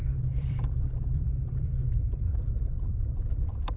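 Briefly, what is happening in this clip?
A vehicle driving on a dirt forest road: steady low engine and road rumble with scattered clicks and rattles throughout.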